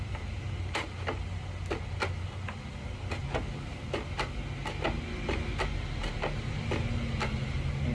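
Plastic visor mechanisms of a KYT NFJ full-face helmet clicking through their detents as they are worked by hand: a string of sharp, irregular clicks, roughly two a second.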